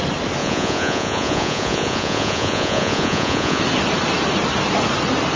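Heavy rain pouring down, a dense steady hiss with no letup.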